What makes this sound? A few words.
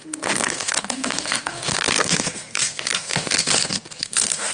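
plastic packaging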